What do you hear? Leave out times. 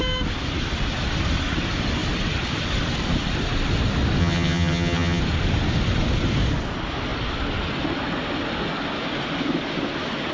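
Miniature railway train running along its track: a steady rushing noise.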